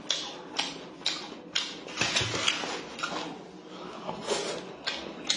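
Loud open-mouthed chewing with wet lip-smacking, about two smacks a second, easing off briefly a little past the middle before picking up again.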